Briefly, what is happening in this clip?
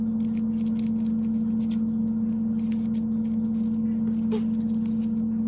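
A steady low hum, with a single tone and its overtone holding level throughout, under a few faint clicks and knocks.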